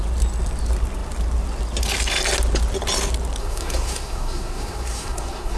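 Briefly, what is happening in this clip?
Wood fire crackling and popping in a brick oven.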